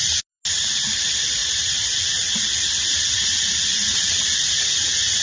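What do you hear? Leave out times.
Steady, high-pitched buzzing of cicadas in forest, with a low rumble underneath.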